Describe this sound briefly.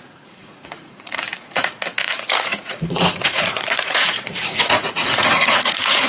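Thin clear plastic packaging crinkling and crackling as it is handled and pulled open to unwrap a small collectible figure.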